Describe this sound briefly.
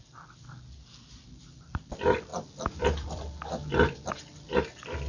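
Pigs grunting while a litter of piglets nurses at the sow.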